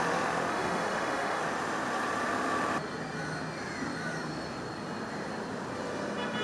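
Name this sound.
traffic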